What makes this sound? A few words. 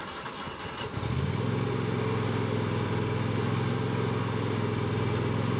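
lawn mower engine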